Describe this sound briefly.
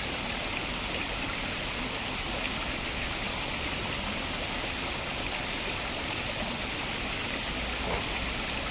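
Steady rush of running water, an unbroken hiss of a flowing stream.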